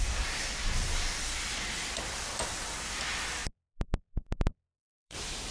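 A hammer striking a 19 mm socket used as a drift, driving the new cap and ring into a Snap-on ratchet head held in a vise: a few light taps, then about five sharp metal strikes in quick succession about three and a half seconds in, over a steady hiss.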